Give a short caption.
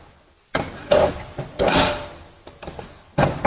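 Double-spring soft-close ball-bearing drawer slide being pushed shut: a string of sharp metal clicks and light rattles from the rails and the soft-close damper.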